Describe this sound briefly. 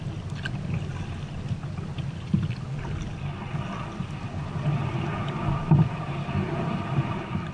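Water splashing and lapping along a Pelican kayak's hull as it is paddled across a lake.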